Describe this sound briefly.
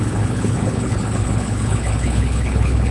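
A steady low rumbling hum with no clear events.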